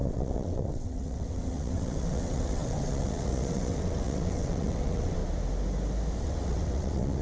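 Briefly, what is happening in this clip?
Steady road and wind noise from a moving car, heavy in the low rumble.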